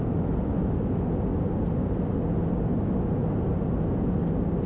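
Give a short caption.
Steady in-flight cabin noise of an Airbus A320-214 heard from a window seat: airflow and its CFM56 engines make a constant low drone with no change in level.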